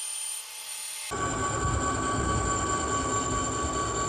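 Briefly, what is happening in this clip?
Insert face mill on a vertical milling machine taking a facing pass across the base of a dividing-head tailstock: the spindle runs steadily with a high whine and cutting noise.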